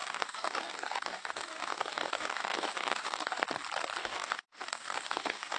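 Steady rain pattering, a dense crackle of drops, cutting out briefly about three-quarters of the way through.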